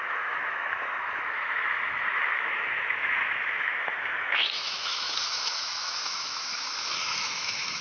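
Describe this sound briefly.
Kayak moving through thin lake ice and open water: a steady hiss and fine crackle of water and ice sloshing around the hull.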